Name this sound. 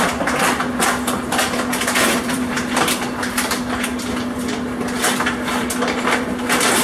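rummaging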